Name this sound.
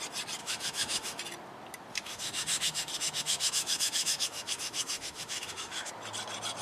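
rust scraping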